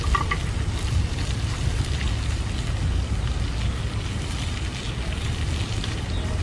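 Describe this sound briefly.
Whole shrimp frying in oil in a clay pan over a wood fire: a steady sizzle.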